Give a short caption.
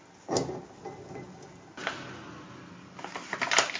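Kitchen prep sounds: a wooden spoon stirring and scraping ingredients in a glass mixing bowl, in two noisy spells.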